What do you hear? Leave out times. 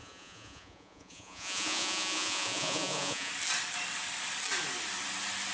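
Electric trimmer heads of a robotic trimmer arm, driven by a 48-volt brushless DC motor.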